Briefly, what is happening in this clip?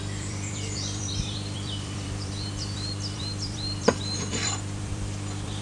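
Small birds chirping on and off over a steady low hum, with a few sharp knocks of things handled on a wooden tabletop.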